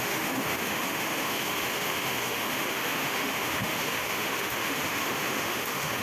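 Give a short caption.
Heavy rain falling steadily in a thunderstorm.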